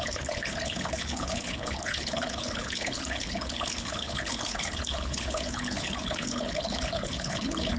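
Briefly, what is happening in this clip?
Aquarium water bubbling and trickling steadily, with many fine crackles of bursting bubbles and a continuous wavering gurgle.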